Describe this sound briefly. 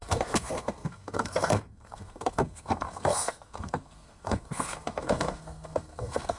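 Irregular knocks, taps and rustling from a small dog playing with a ball in a car footwell, the ball and the dog bumping against the hard plastic trim and scuffing the blanket.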